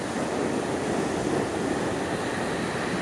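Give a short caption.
Ocean surf breaking and washing up a sandy beach as a steady rush, with wind on the microphone.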